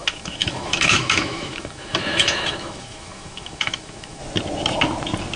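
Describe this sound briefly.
Irregular small clicks and taps of hands working a perforated prototyping board, pushing component leads through its holes and bending them.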